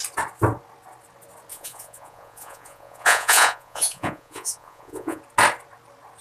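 Soapy wet hands rubbing together, giving soft scattered squelches and rustles. There is a louder wet rub a little past the middle and a brief sharp smack near the end as the hands clasp.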